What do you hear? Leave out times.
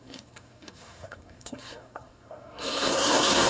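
Instant ramen noodles slurped up with chopsticks in about seven loud, noisy slurps, with chewing and small wet mouth clicks between them.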